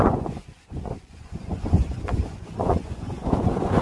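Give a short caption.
Strong wind gusting across the microphone.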